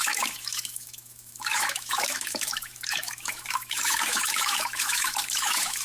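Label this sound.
aquarium water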